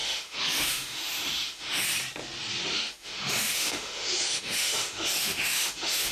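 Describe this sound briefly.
A small brush scrubbed back and forth over a finished diamond painting canvas.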